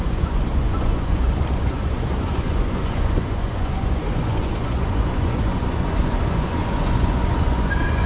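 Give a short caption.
Steady low rumble of wind buffeting the microphone on a moving bicycle, over a hum of road traffic.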